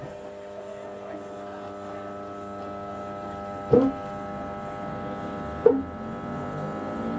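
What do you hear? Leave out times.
Electric train pulling away from a station: a steady electric hum from the motors.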